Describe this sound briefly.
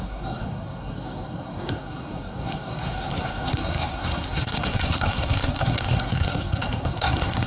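Wire whisk beating eggs, sugar and mashed banana in a glass bowl.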